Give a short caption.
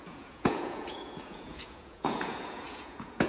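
Tennis ball being hit back and forth in a steady baseline rally.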